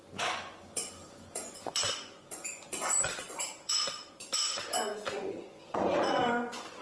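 A metal spoon clinking and scraping against glass bowls as chopped vegetables are scraped from a small glass bowl into a large glass mixing bowl: a quick series of clinks and taps.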